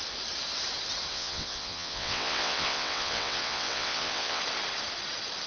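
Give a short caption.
Small waves lapping in shallow sea water, a steady hiss that swells and eases.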